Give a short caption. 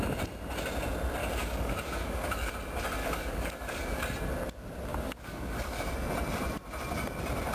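CSX GE wide-cab diesel locomotives passing close by at the head of a freight train: a steady, loud rumble of engines and rolling wheels on the rails.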